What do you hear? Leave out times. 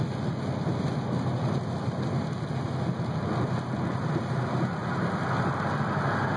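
Heavy rain falling on a moving car, heard from inside the cabin as a steady hiss mixed with road noise.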